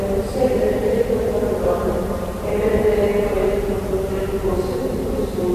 Catania, IT, San Benedetto - Nuns praying
The perpetual prayers to the Blessed Sacrament of the Benedictine nuns of San Benedetto.
Tascam RD-2d, internal mics.